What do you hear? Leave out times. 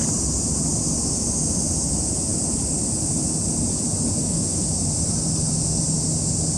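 Steady, high-pitched chorus of insects, with a few faint clicks and rustles now and then.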